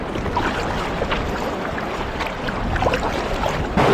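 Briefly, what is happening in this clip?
Kayak paddle strokes splashing, with water against the hull and wind on the microphone.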